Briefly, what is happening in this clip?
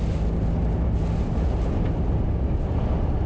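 Steady rumble of a Mercedes-Benz lorry's engine and tyres heard inside the cab at motorway speed.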